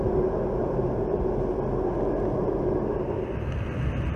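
Steady rumble of a Boeing C-17 Globemaster III's four turbofan engines in reverse thrust after touchdown, blowing snow forward. About three seconds in the sound shifts and a higher hiss joins the rumble.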